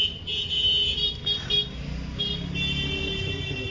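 Vehicle horn honking in street traffic: a quick run of short toots in the first two seconds, then a longer blast lasting about a second and a half, over a low traffic rumble.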